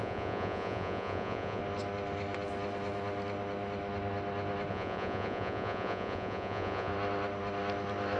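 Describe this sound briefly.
A steady mechanical hum made of several held tones, like a fan or motor running in the room.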